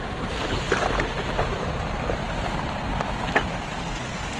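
Shallow water running along a narrow muddy ditch: a steady rushing trickle with a few small splashes or drips scattered through it.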